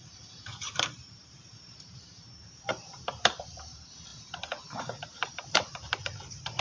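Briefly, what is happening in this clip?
Plastic wiring connectors on an electric bicycle's controller being pulled apart by hand: scattered sharp clicks and small rattles of the wires.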